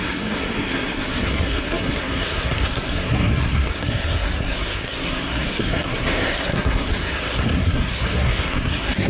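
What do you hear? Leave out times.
Mountain bike ridden over a rough dirt trail: knobby tyres rumbling over dirt and rocks, with sharp knocks and rattles from the bike over bumps and wind buffeting the microphone.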